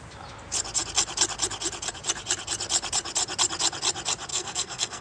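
The sharp 90-degree spine of an Adventure Sworn Wayfarer bushcraft knife scraping along a sassafras stick, taking off bark and fine wood fluff. It comes as a fast run of rasping strokes, several a second, starting about half a second in.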